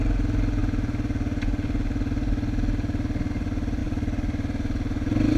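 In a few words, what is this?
dirt bike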